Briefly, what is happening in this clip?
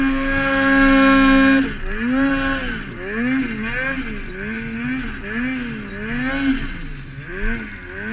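Turbocharged Ski-Doo 850 two-stroke snowmobile engine working hard in deep, heavy snow.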